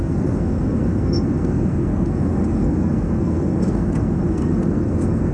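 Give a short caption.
Steady, loud roar of a Boeing 737-800 heard from inside the cabin: engine and airflow noise, deepest in the low range and unchanging throughout.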